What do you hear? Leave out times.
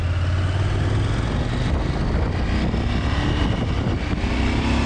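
KTM 890 Adventure's parallel-twin engine under way on the road, its note rising and falling with the throttle, with wind rushing over the microphone.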